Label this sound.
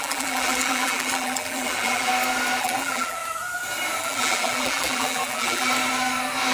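electric motor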